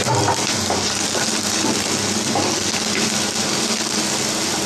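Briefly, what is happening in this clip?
Chopped onion, green chilli and ginger frying in a little oil in a non-stick pan, a faint steady sizzle with scattered small crackles and spatula scrapes as it is stirred.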